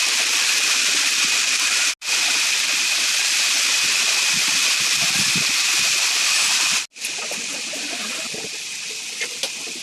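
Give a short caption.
Steady rain falling.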